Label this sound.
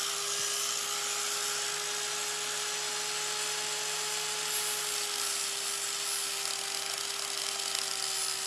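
angle grinder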